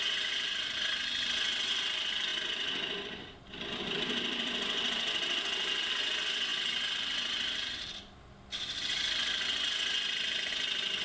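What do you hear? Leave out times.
Turning tool cutting into a spinning mahogany spoon blank on a wood lathe, hollowing the bowl of the spoon.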